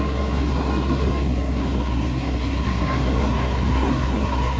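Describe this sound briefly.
Kubota B2441 compact tractor's three-cylinder diesel engine running on the road, heard close from the driver's seat, with a thin steady whine above the engine note.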